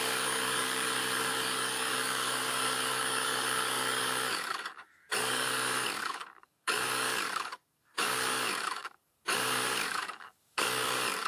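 Parkside PKA 20-Li A1 20 V cordless compressor running steadily while inflating a football to a preset 0.5 bar, then cutting out and restarting in six short bursts about a second and a half apart, each winding down with a falling pitch.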